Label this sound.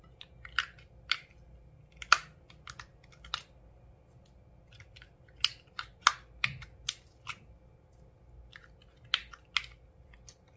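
slime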